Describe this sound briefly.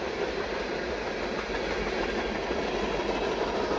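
Mixed freight train of boxcars, tank cars and open hopper cars rolling past, a steady rumble of steel wheels on rail.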